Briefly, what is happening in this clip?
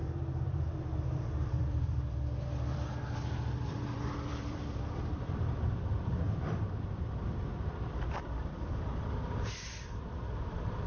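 Train noise: a bilevel passenger train passing.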